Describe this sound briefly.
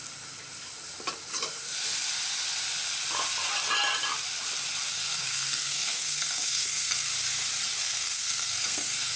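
Wood fire crackling under a cooking pot.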